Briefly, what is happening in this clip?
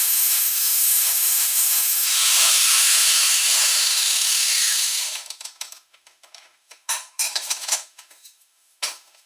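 Angle grinder grinding the cutting edge of a steel lawn mower blade clamped in a sharpening jig, in two long runs.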